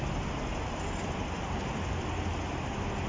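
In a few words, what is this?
traffic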